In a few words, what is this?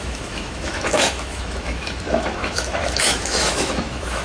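cutlery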